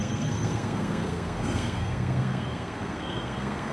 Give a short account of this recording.
Fullmoon on Istanbul, nightwalk from Fulya through Şişli to Nışantaşı. Part I